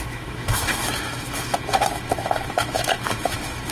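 Discs being pressed back onto the centre spindle of a round collector's disc case and its lid fitted on: quiet rubbing and handling with scattered light clicks, the sharpest about three quarters of the way through.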